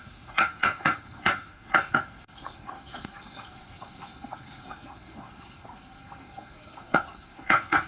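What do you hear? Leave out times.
A mason's trowel knocking a hollow concrete block down into fresh mortar.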